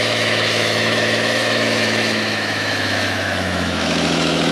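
John Deere 8520T track tractor's 8.1-litre engine running steadily under load while pulling a reel disk through the field, its engine note shifting slightly about three-quarters of the way through.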